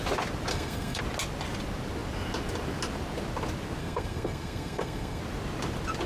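Small separate clicks and ticks from handling a handheld rotary tool at its nose end, about a dozen scattered irregularly through several seconds.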